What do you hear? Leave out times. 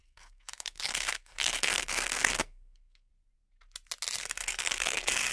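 Velcro hook-and-loop fastener being peeled apart, fabric pieces ripped off their backing again and again: about nine long, crisp rasping rips with short pauses between them.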